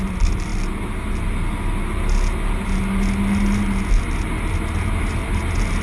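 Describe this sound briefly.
Peugeot 208 GTi's turbocharged 1.6-litre four-cylinder engine heard from inside the cabin at track speed, over a steady low rumble of tyre and road noise.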